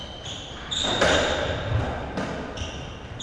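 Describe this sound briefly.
A racketball rally on an enclosed squash court.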